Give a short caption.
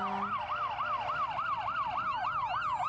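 Several fire truck sirens sounding at once: a fast yelp.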